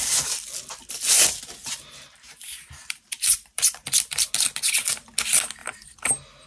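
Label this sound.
paper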